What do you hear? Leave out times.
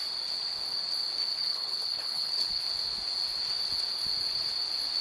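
Many hanging Japanese furin wind chimes tinkling faintly now and then, over a steady, unbroken high-pitched drone.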